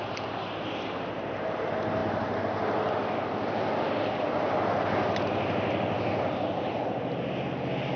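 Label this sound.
engine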